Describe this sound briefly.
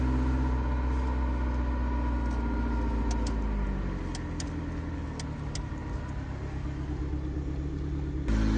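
Ferrari Mondial 3.2's V8 with a custom exhaust, heard from inside the cabin while driving. The engine note rises and falls with throttle and gear changes.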